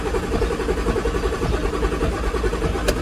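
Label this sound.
engine cranking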